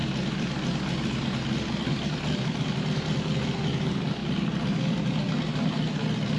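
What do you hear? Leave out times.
FV432 Mark 1's straight-eight petrol engine running out of the vehicle with no exhaust fitted.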